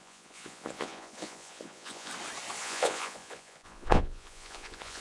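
Getting out of a car: a latch click, small knocks and rustling, then a car door shut with a heavy, deep thump about four seconds in.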